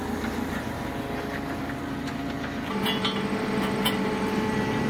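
Forklift engine running steadily, with a few sharp metal clanks about three and four seconds in as the steel truck frame is set down onto jack stands.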